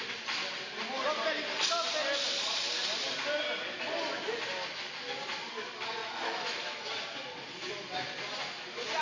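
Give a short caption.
Busy gym during a workout: indistinct voices and shouts, repeated bursts of hissing noise, and scattered knocks and clanks from barbells and the pull-up rig.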